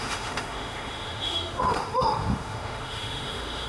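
A dog barking twice in quick succession, about two seconds in.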